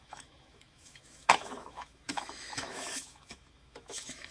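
Plastic toy truck being handled: a sharp plastic knock about one and a half seconds in, then short rustles and a few lighter clicks.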